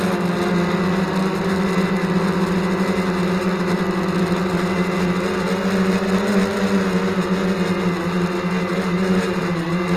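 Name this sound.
drone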